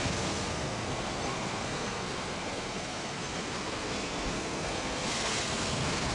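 Sea surf breaking and washing over shore rocks and a seawall, with wind buffeting the microphone. The waves are loudest at the start, ease off, then surge again about five and a half seconds in.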